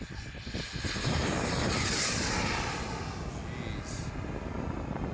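Giant-scale RC A-10 model jet's turbine making a fast pass: a rushing jet roar with a high whine that swells to its loudest about one and a half seconds in, then eases and drops in pitch as the jet goes away.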